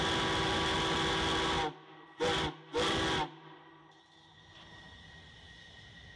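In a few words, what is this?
steam whistle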